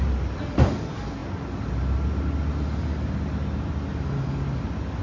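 Walk-in cooler condensing unit running with a steady low hum, one condenser fan motor standing still, which the technician takes for a dead motor. A sharp knock about half a second in, with a smaller one just before.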